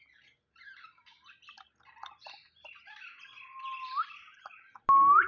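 Indian ringneck parakeets making soft chattering and scattered chirps, with a rising whistled note about three and a half seconds in and a sudden, much louder rising call near the end.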